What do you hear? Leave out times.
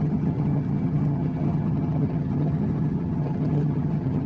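Steady cabin noise inside an Airbus A350-900 in flight: the low roar of its Rolls-Royce Trent XWB turbofan engines and the airflow, with a few faint steady tones above it.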